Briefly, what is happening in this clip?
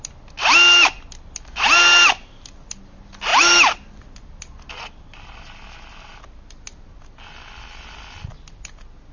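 Bosch AdvancedDrill 18 cordless drill driver run free in a series of short trigger pulls, about a dozen bursts of motor whine at a steady pitch.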